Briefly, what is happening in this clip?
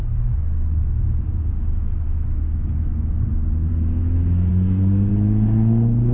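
Audi S3 8P's turbocharged four-cylinder engine heard from inside the cabin while driving.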